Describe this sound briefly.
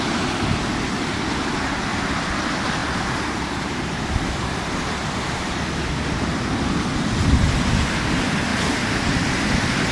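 Steady rushing of a swollen river in flood, close to overflowing a bridge.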